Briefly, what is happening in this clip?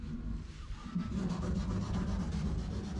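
Hand sanding of a moulded plastic car side skirt with 180-grit sandpaper, in repeated scratchy strokes, roughing up the shiny plastic so the bonding adhesive will stick.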